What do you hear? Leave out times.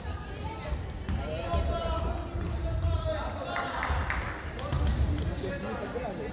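Handball match on a hardwood sports-hall floor: the ball bouncing as it is dribbled, running footsteps and players' shouts, echoing in the large hall.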